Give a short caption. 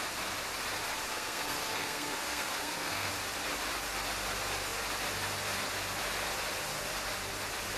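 Steady, loud rush of a waterfall, water tumbling in a white-water cascade.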